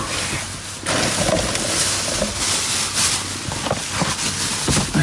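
Plastic garbage bags crinkling and rustling as hands dig through trash, with a few sharp knocks.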